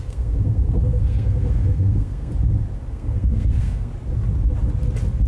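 An uneven low rumble, loud and deep, with a few faint ticks over it.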